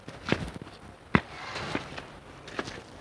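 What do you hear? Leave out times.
Footsteps: a handful of separate steps at uneven spacing, each a short soft knock.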